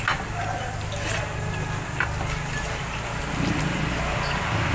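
Table sounds of a meal eaten by hand: a few sharp clicks of dishes, the loudest about a quarter second in and another about two seconds in, over a steady low hum.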